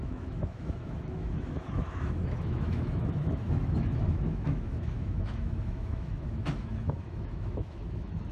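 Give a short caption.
Passenger train running, heard from inside the carriage.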